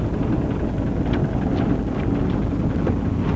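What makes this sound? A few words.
bus engine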